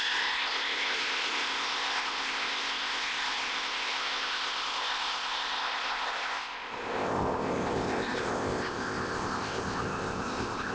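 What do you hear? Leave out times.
Southern Railway Battle of Britain class 4-6-2 steam locomotive blowing off a steady hiss of steam as it pulls slowly along.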